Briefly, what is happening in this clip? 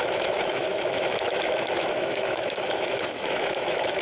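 Mountain bike rolling over rough trail.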